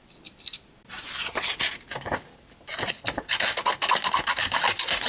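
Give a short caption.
Victorinox Swiss Champ multitool being handled: its metal tools clicking as they are pulled open and folded, with long stretches of dense metal scraping and rubbing.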